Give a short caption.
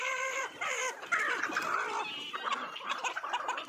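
A flock of chickens clucking, with many short calls overlapping throughout.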